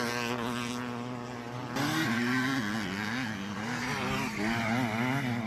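Vintage motocross motorcycles racing on a dirt track, their engines revving up and falling back over and over. A steadier engine note runs underneath.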